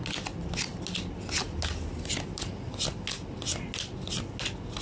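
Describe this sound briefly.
Tarot cards being handled.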